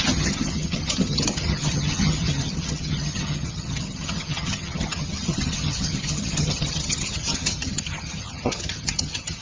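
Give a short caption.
Many dachshund puppies' and adult dachshunds' claws clicking and pattering on a tiled floor as the pack scampers about, a busy stream of small clicks over a low rumble of paws.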